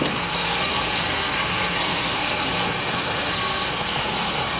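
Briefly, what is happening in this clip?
Metal lathe running with a piston spinning in the chuck while a tool cuts the dish in its crown: a steady mechanical whir.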